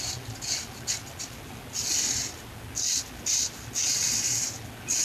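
GE Jones Shake Sharp MK2 safety razor with double-stacked Wizamet blades scraping through stubble on a lathered face: a series of short, faint strokes, about seven, spread over the few seconds.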